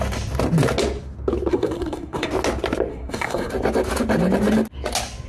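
Plastic drink bottle being cut open at the bottom, the plastic crackling and snapping in irregular clicks as the blade works through it.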